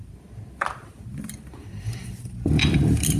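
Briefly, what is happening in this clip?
Metal parts of an Amberola 30 phonograph mechanism being handled.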